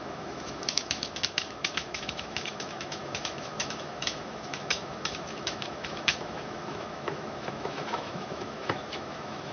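Small dog's claws clicking irregularly on a hard floor as a Chihuahua walks into a plastic pet carrier, quick and frequent over the first half, thinning to a few clicks later, over a steady hiss.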